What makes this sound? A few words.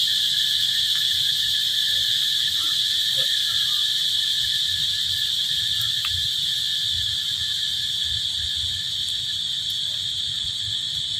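insects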